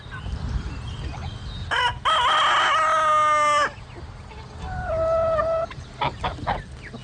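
Rooster crowing: one long crow beginning about two seconds in, then a fainter, shorter call around five seconds in.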